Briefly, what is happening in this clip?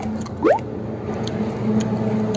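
Close-up chewing and crunching of raw water spinach and beans from a pounded salad, with many short crisp crunches.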